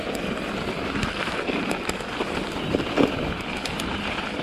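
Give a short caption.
Mountain bike riding a snowy forest singletrack: tyres rolling over snow with frequent short knocks and rattles from the bike over bumps, and wind buffeting the microphone.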